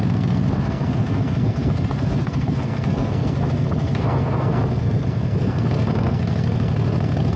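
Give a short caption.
2007 Harley-Davidson Dyna Super Glide Custom's 1584 cc Twin Cam V-twin running under way through Vance & Hines exhaust pipes.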